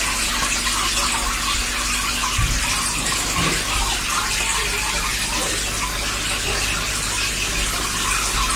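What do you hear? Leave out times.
Steady trickling of water circulating in a fish tank.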